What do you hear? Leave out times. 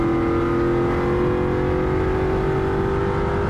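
Stadium Super Truck's V8 engine running hard under race conditions. Its pitch drops and climbs back several times as the driver lifts and gets back on the throttle.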